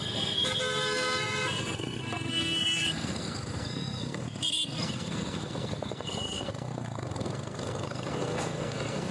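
Motorcycle running at road speed with steady engine and road rumble, while vehicle horns honk over the first three seconds and once more briefly near the middle.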